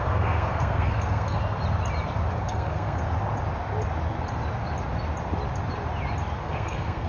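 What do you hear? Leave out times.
Friesian-cross horse's hoofbeats at the canter on grass, dull and fading as the horse moves away. A few faint bird chirps come through.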